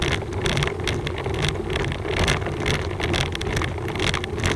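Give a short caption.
Steady loud rumble with a dense run of rapid rattling ticks: road vibration and wind buffeting on the microphone of a camera carried on a moving bicycle.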